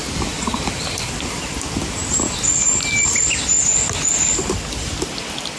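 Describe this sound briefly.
A cat eating from a plastic bowl: a few sharp clicks and smacks.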